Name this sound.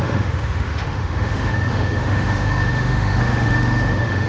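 vehicle engine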